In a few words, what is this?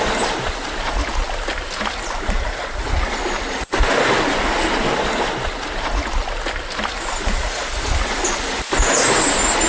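water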